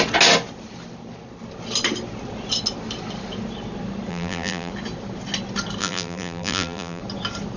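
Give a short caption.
Chrome and brass plumbing fittings clinking and knocking as a wall-mounted bath mixer tap is handled and its coupling nuts are offered up and turned onto brass connectors. A few sharp metallic knocks stand out.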